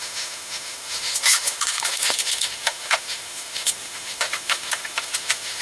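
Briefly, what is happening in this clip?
Scattered clicks and knocks of workshop handling.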